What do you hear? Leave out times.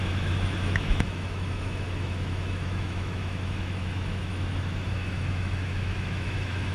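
Cabin noise of a de Havilland DHC-3 Otter turboprop in flight: the turbine engine and propeller running steadily as a deep drone.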